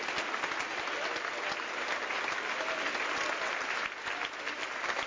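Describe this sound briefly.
Steady applause from a large crowd, many hands clapping in a dense, even clatter.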